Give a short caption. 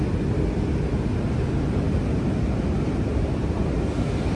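Steady, loud low rumbling background noise.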